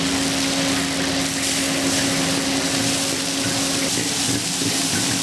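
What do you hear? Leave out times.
Food frying in hot oil in a wok.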